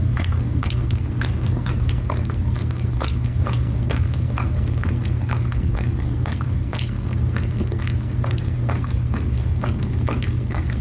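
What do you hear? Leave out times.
German Shepherd licking and smacking at peanut butter on a spoon: faint, irregular wet mouth and tongue clicks, with a steady low hum underneath.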